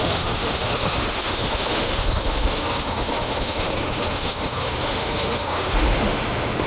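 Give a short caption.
Chalk pastel stick rubbing and scratching across paper in repeated strokes, strongest in two longer stretches.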